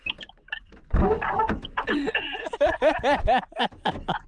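A man's wordless vocalising, a quick run of sounds whose pitch arches up and down, ending with a few short sharp clicks near the end.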